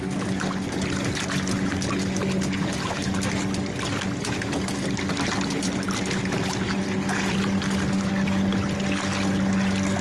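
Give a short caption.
Steady low hum of boat engines running among the fishing boats.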